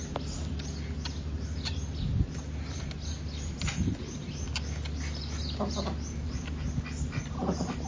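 Ducks calling repeatedly with short, high chirping calls throughout and lower quacks near the end, over a steady low hum. A few sharp knocks come from a butter knife being worked into a piece of wood.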